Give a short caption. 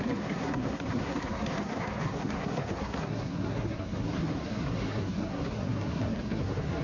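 Ear corn clattering steadily up a metal chain-and-flight elevator and sliding from the wagon into its hopper, with the tractor that drives the elevator, a Farmall Super M-TA, running underneath.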